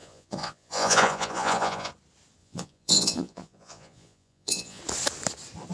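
Small rocks clinking and rattling against each other and the glass jar as they are shifted inside it: scattered sharp clicks, with longer rattling runs about half a second in and again near the end.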